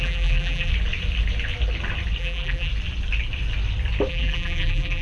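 Stuffed brinjals frying in hot oil in a kadhai: a steady sizzle with fine crackling, over a constant low rumble.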